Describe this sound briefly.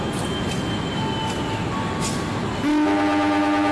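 Train rumbling along a station platform.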